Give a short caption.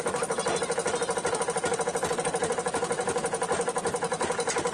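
Engine of a small rail motor car running steadily with a fast, even pulse as the car creeps slowly along the track.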